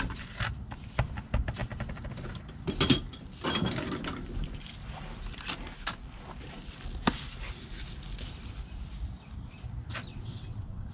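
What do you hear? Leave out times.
Handling noise at a wooden workbench: scattered clinks and knocks as a large steel socket and other tools are picked up and set down.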